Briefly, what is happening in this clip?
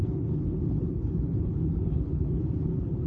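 Steady cabin noise inside an Airbus A321-231 in flight: the low drone of its IAE V2500 engines and rushing air.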